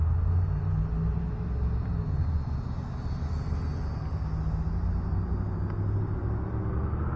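Small electric RC airplane (E-flite Night Vapor) flying with its motor and propeller buzzing over a steady low rumble. It grows louder near the end, its pitch rising as it comes close.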